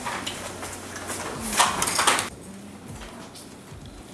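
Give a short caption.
Scuffs, rustles and knocks of people moving about at cafeteria tables, coming in several short bursts.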